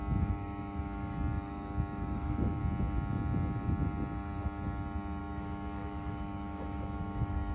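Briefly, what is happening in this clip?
Diesel railcar idling at the platform: a steady engine hum with several fixed tones.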